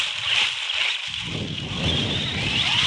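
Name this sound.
RC truck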